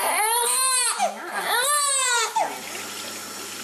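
Newborn baby crying during her first bath: two long cries, each rising and then falling in pitch, with a short one between them. The crying stops a little over halfway through, leaving only a faint steady hiss.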